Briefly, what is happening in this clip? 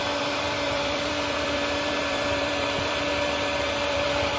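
Wet/dry vacuum running steadily at one even pitch as its hose nozzle sucks up leftover defrost water from the floor of a refrigerator compartment.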